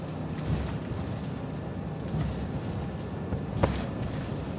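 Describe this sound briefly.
Engine drone and road noise heard from inside a moving bus.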